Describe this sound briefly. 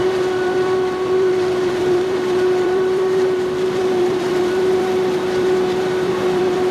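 Claas Jaguar 990 forage harvester chopping standing corn under full load.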